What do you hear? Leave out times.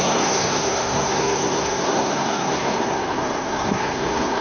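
Road traffic.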